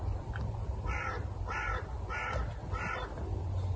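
A crow cawing four times, evenly spaced about two-thirds of a second apart, faint, over a low steady rumble.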